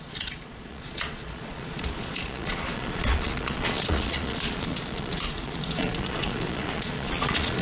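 Adhesive sticker being slowly peeled up off a laptop LCD cable connector with a small flat metal pry tool and fingers: a soft crackling rustle that builds, dotted with irregular small clicks.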